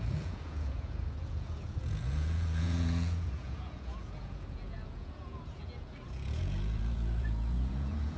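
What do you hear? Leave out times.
Street traffic.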